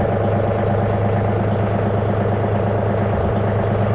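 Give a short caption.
John Deere 2038R compact tractor's diesel engine idling steadily as it warms up after a start.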